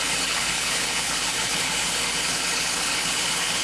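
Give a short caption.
2002 Cadillac Escalade's 6.0-litre Vortec H.O. V8 idling steadily, heard up close in the engine bay.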